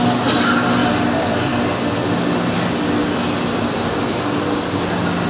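Steady rushing background noise of a large hall full of people, with a faint low hum running under it.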